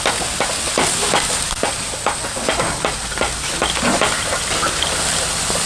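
Beef sizzling on a barbecue grill grate: a steady hiss with irregular sharp pops and crackles, about two or three a second.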